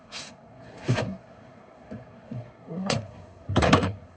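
A camper van's washroom door pushed shut by hand, closing with a loud thump just before the end, after a brief rustle and a few lighter knocks.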